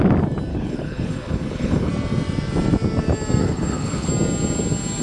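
Small electric FPV multirotor drone's motors and propellers spinning up on the ground: a whine of several stacked tones starts about a second in and rises slowly, over low wind rumble on the microphone.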